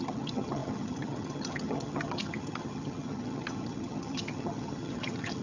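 Wooden spoon stirring thick, chunky stew in an enamelled pot: soft wet squelching with scattered light clicks, over a steady low hum.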